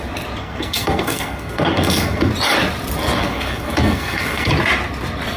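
Irregular clinks, knocks and rattles of small metal objects being picked up and set down, with the loudest clatter about two and a half seconds in.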